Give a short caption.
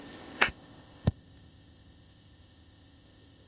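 Clicks of a cassette tape recorder being stopped and started between two recordings, with a steady mains hum between the clicks and tape hiss before them.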